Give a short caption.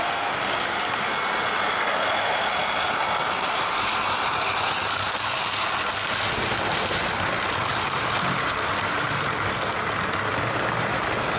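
Roco HO-scale model NS 1100 electric locomotive pulling passenger coaches along the track: a steady running noise from its small electric motor and wheels.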